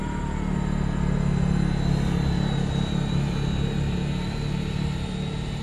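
Small quadcopter drones, a DJI Spark and a Parrot Swing, buzzing in flight: a steady propeller hum that grows louder about two seconds in and then eases off, with a thin high whine over it.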